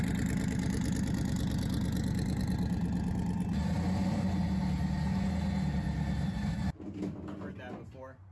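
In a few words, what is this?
car engine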